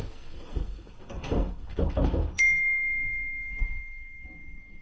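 A few soft thumps, then about two and a half seconds in a single bright bell-like ding that rings on at one steady pitch and cuts off abruptly.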